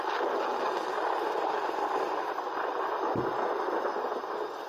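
Heavy rain pouring down in a steady loud hiss, with one short low thud about three seconds in.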